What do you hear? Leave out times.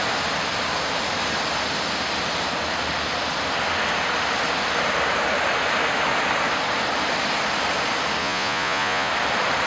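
Rain-swollen creek water rushing and churning down a concrete channel, a steady loud rush.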